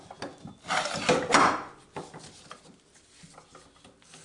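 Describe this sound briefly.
Handling noises of a cast-iron clamp being set on a wooden table edge: rubbing and scraping on the wood, metal knocking against the tabletop.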